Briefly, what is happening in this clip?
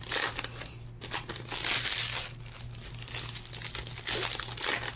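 Foil wrappers of 2019 Donruss Optic football hobby packs crinkling and tearing as packs are ripped open by hand, in irregular bursts, over a steady low hum.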